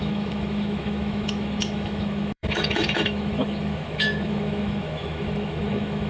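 Sharp metal clinks of a piston and connecting rod knocking against a stripped four-cylinder engine block as they are handled and pulled out. A quick cluster of clinks comes about two and a half seconds in and one ringing clink about a second later, over a steady low hum.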